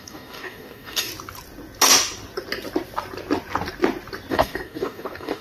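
Close-up mouth sounds of eating egusi soup and pounded yam fufu by hand: wet chewing and lip smacks with small clicks between them, the loudest smack about halfway through and another near the end.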